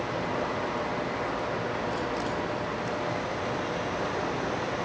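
Steady hum and whoosh of ventilation machinery in a rail depot shed beside a parked electric train, even in level with a few faint steady tones through it. A couple of faint ticks come about two seconds in.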